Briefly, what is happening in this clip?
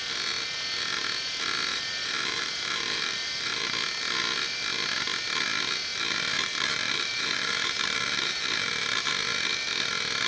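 Conner Peripherals CFS850A 3.5-inch hard drive seeking nonstop under a seek-test program. The head actuator chatters in a rapid, uneven train of clicks over the steady whine of the spinning platters.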